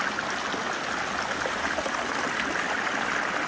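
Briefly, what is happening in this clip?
Shallow, rocky mountain stream running over stones: a steady, unbroken rush of water.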